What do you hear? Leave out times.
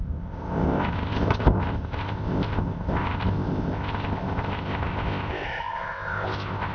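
Wind rushing over a helmet camera's microphone during a fast ski descent, a steady loud noise throughout, with a voice whooping several times.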